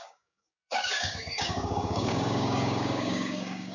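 Motorbike engine starting: a brief starter sound, then the engine catches about a second in and runs loud and steady, easing off near the end.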